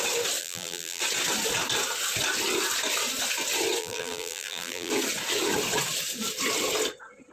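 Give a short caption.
Tap water running and splashing into a pot of rice set out for cooking.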